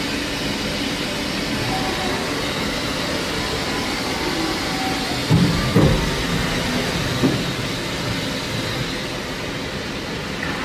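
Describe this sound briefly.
Doosan Mynx 5400/50 vertical machining center running with a steady mechanical hum as its table and head traverse the axes, with a faint tone that comes and goes.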